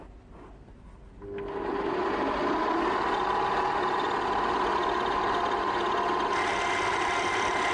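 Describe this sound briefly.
Small metal lathe running in reverse, an upside-down parting-off blade cutting a steel jaw screw.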